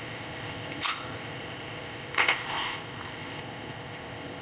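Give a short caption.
A glass jar candle and a ceramic mug are set down and handled on a wooden desk, giving five short knocks and clinks.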